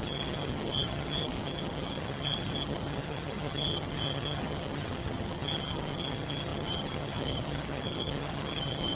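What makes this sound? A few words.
insect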